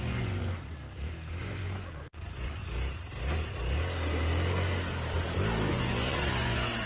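Off-road motorcycle engine revving up and down in repeated bursts as the bike is forced through deep mud, with its rear wheel spinning and throwing mud and water. The sound drops out briefly about two seconds in, and the revving with splashing is loudest near the end.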